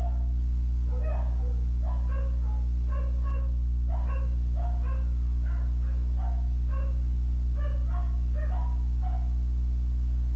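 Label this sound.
dog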